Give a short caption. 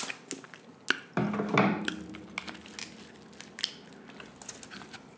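King crab leg shells cut with kitchen shears and cracked open by hand close to the microphone: irregular sharp cracks and snips, with a few longer crunching stretches.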